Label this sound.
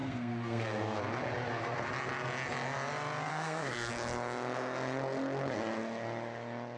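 rally car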